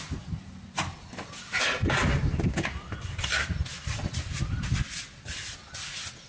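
Hand trowel scooping and spreading wet cement plaster on a brick wall: irregular short scrapes and slaps of steel on mortar, a few seconds apart.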